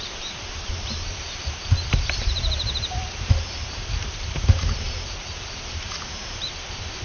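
Outdoor ambience: a fluctuating low rumble with faint small-bird chirps, including a short rapid trill about two and a half seconds in, and a few soft knocks.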